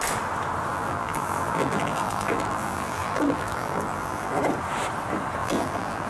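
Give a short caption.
A few sharp metallic clicks and light knocks from hand work on a car's front suspension during a shock absorber install, over a steady background hiss.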